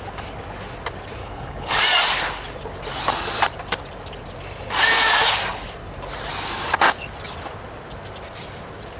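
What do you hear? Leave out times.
Cordless drill-driver running in short bursts, about nine in all and mostly in pairs of a longer and a shorter burst, driving screws into the timber frame. Small knocks and handling sounds come between the bursts.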